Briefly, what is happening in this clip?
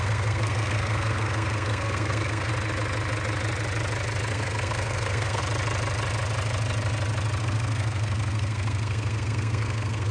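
Mitsubishi Canter 4x4 fire truck's engine idling steadily with its cab tilted up, the engine uncovered and heard directly, with an even low pulse.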